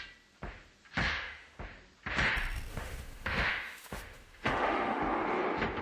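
A series of sharp hits on a dramatic soundtrack, about one every half second to second, each trailing off in a rushing hiss; after about four and a half seconds it gives way to a steady rushing noise lasting nearly two seconds.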